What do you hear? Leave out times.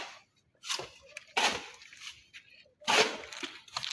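Metal trowel scraping and scooping cement mortar off a concrete surface: a series of short, sharp scrapes, most of them in the first two-thirds.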